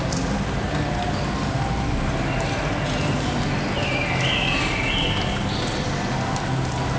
Carrer de Joan Blanques, Barcelona, España - Rain18042020BCNLockdown
Raw field recording made from the window during the COVID-19 Lockdown. Rain and sounds from the city streets and the neighbours. Recorded using a Zoom H2n.
Catalunya, España